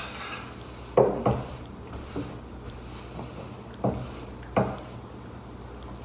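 A few short, separate knocks and scrapes of a plate and cutlery being moved on a tabletop, with a paper napkin rubbed across the table.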